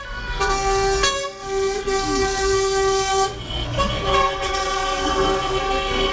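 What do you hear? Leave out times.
Multi-note air horns on a fuel tanker lorry sounding a chord.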